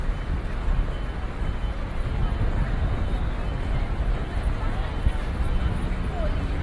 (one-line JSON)
{"title": "Guanqian Rd., Taipei City - soundwalk", "date": "2013-11-16 12:25:00", "description": "from National Taiwan Museum to Taipei Station, Binaural recordings, Zoom H6+ Soundman OKM II", "latitude": "25.05", "longitude": "121.52", "altitude": "29", "timezone": "Asia/Taipei"}